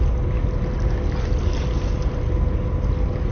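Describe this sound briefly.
Wind buffeting the microphone in a steady, fluttering low rumble, with a faint steady hum underneath and a few sharp clicks.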